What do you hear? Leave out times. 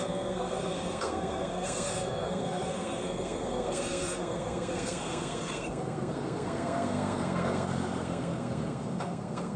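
EF63 electric locomotive standing with its on-board equipment running: a steady mechanical hum holding several tones.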